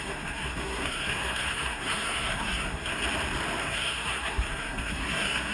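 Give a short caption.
Wind rushing over the microphone of a camera carried down a ski slope.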